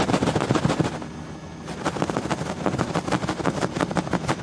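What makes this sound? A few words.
clicks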